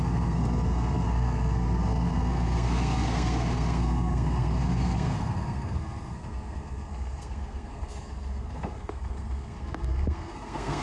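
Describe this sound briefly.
Heavy diesel engines of construction machinery running steadily.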